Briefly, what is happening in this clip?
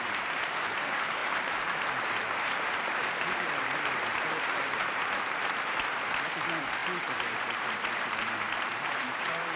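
A large audience applauding steadily in a hall, with scattered voices in the crowd mixed into the clapping.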